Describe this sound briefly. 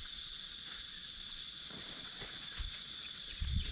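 Cicadas droning.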